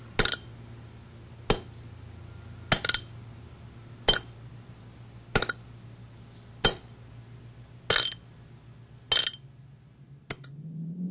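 Sharp, ringing metallic strikes at a slow even pace, nine of them about 1.3 seconds apart, over a steady low hum. Near the end a low droning tone swells in.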